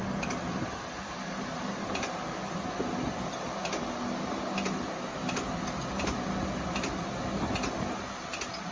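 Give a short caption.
Steady hum of running machinery.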